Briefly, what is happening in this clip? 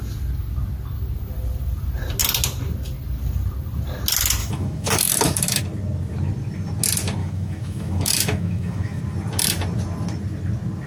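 Hand ratchet on the crankshaft bolt of a Ford Coyote V8, clicking in about six short bursts as the crank is turned over by hand to bring the keyway round to 12 o'clock for setting the cam timing. A steady low hum runs underneath.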